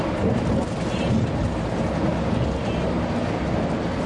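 Steady low rumble of engine and tyres heard from inside a vehicle cruising at highway speed, with faint voices in the background.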